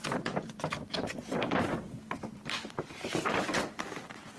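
A folded paper poster being unfolded and handled: irregular rustling and crackling of the paper, with scattered sharp crackles.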